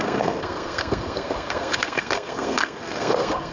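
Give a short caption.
Skateboard wheels rolling on smooth concrete, with many sharp clacks and knocks of the board.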